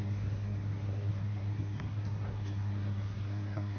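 Komatsu excavator's diesel engine running close by, a steady low hum.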